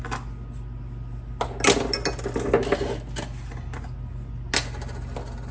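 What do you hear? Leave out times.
Seasoning containers being opened and handled: scattered clicks and short rattles of caps and plastic spice jars.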